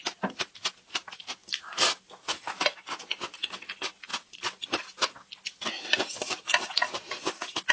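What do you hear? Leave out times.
Close-miked eating sounds: spicy stir-fried noodles slurped up in short, loud gulps several times, between steady wet chewing and lip smacks.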